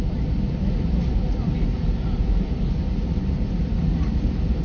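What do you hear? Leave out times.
Steady low rumble of an Airbus A320neo heard from inside the passenger cabin, with a faint steady hum over it.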